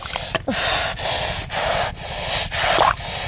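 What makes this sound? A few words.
digging in mud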